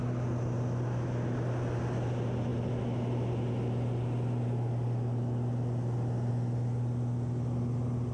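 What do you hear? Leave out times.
Extra 300S aerobatic plane's Lycoming six-cylinder engine and propeller droning at an even pitch, heard from inside the cockpit.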